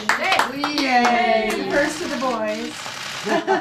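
A few people clapping in the first second, then several voices talking and exclaiming over one another, including a child's.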